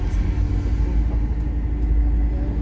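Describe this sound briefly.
Iveco Crossway LE bus with a Cursor diesel engine and Voith automatic gearbox running with a steady low rumble and a faint steady whine.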